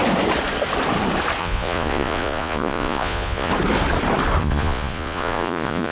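Wading through shallow marsh water: uneven sloshing and splashing of legs moving through the water, with wind rumbling on the microphone.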